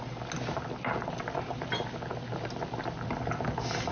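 Pot of mini potatoes at a rolling boil, bubbling steadily. A sharp clink comes about a second in, with a few lighter knocks, as a metal fork prods the potatoes against the pot.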